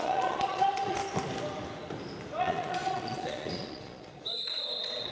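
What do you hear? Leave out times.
Floorball game sounds echoing in a sports hall: repeated shouts and calls from players, with scattered sharp clicks and knocks of sticks, ball and feet on the hall floor.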